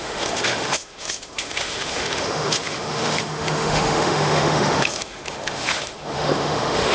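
Hooked bass splashing and thrashing in shallow water as it is landed, with water sloshing and scattered clicks and knocks.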